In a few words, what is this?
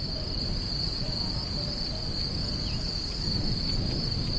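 insects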